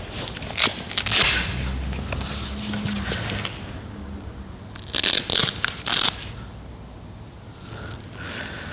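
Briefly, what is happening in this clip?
Polishing pad pulled off a polisher's hook-and-loop backing plate with a few short ripping sounds, after a single sharp click.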